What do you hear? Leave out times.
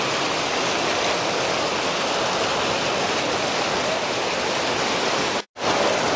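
Rushing water of river rapids pouring over flat rock at a waterfall, a loud, steady roar close by.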